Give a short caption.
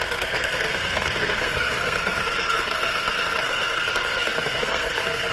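Radio-controlled car running down an asphalt road, its motor and drivetrain giving a loud, steady whine that wavers slightly in pitch, over rough rattling road noise.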